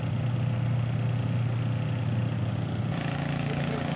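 Pulling tractor engines running steadily, a loud, even drone. About three seconds in the sound grows brighter as a second engine note joins in.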